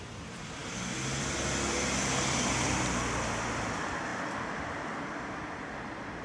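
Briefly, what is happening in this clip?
A motor vehicle passing by on a city street.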